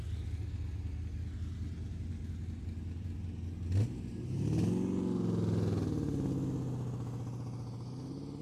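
1979 Chevrolet Corvette's L82 350 V8 with Hooker headers running at a steady idle, then a short sharp knock about three and a half seconds in. The engine then revs up as the car accelerates away, its exhaust note fading with distance.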